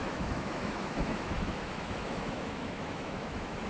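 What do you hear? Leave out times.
Sea surf washing over a flat rock shelf and breaking against its edge.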